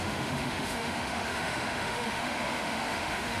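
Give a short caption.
Iron ore hopper cars of a freight train rolling past on steel rails: a steady rumble and rattle of wheels on track.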